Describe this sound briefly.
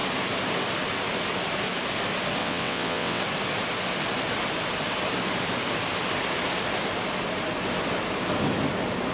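Open-mouth 50 kg bag filling machine running: a steady, even rushing noise without breaks.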